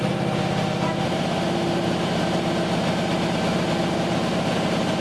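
Newspaper printing-plant machinery running: a loud, steady low hum with a fast, even pulse and a few held tones, shifting slightly about a second in.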